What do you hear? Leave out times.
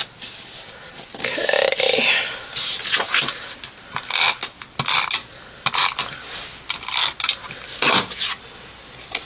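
Paper pieces being handled, slid and pressed down on a scrapbook page: irregular rustles, taps and light scrapes of cardstock.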